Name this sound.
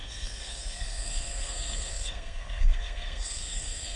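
spray can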